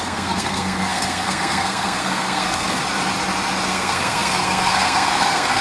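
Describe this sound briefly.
Compact metal-strip slitting machine running with a steady motor hum.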